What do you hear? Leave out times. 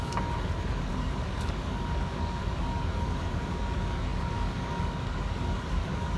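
Home furnace running, a steady low rumble with a faint steady whine over it, a little loud.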